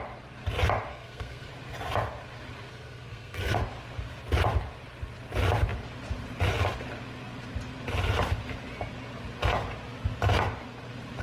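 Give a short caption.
Kitchen knife chopping an onion on a bamboo cutting board.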